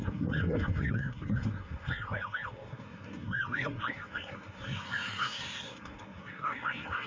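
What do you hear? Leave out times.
Black swan cygnets peeping.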